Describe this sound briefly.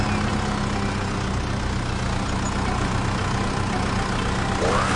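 Heavy truck engine idling steadily with a low rumble.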